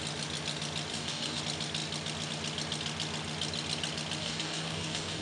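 1969 Cadillac Calais's 472 cubic-inch V8 idling steadily through its dual Magnaflow exhaust, moments after a cold start.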